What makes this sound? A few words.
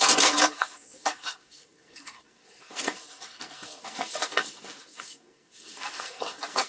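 sewing machine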